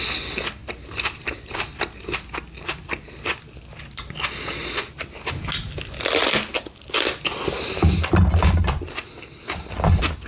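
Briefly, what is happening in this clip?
Close-miked crunching bites and chewing of raw fruit and vegetables.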